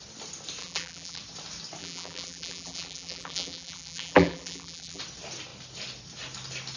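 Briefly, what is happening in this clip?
Almond-crusted chicken thighs frying in oil in an electric skillet.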